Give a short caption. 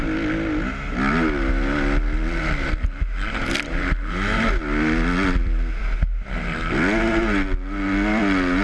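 Motocross dirt bike engine revving up and dropping back again and again as the rider accelerates and shifts, with wind buffeting the microphone throughout.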